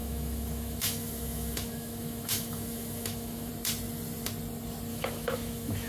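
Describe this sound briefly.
Tack welding a steel motorcycle exhaust header.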